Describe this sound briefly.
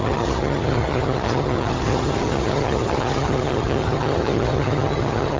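New York City subway train running on elevated track over a steady low rumble.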